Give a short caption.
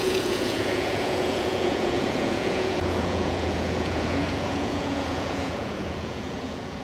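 A motor vehicle moving slowly along a dirt road: a steady rushing of tyres on the track with a low engine hum.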